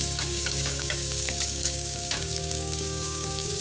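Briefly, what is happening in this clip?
Chopped onions and green chillies sizzling in oil in an aluminium pressure cooker, stirred with a steel ladle that clinks and scrapes against the pot now and then.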